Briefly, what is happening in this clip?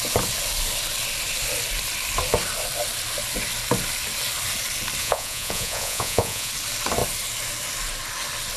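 Chunks of raw stew meat knocked from a plate into a pot of onions frying in oil.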